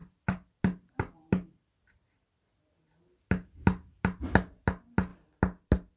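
Rapid, evenly spaced knocks on a hard object, each with a short ring, about three a second. They come in two runs, stopping just before one and a half seconds in and starting again a little over three seconds in.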